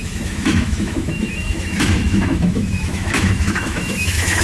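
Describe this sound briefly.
SKP-1N rotary coffee capsule filling and sealing machine running.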